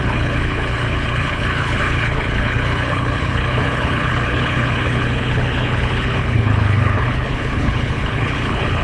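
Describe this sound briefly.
2019 Suzuki King Quad 750 ATV's single-cylinder engine running steadily under riding load on a trail.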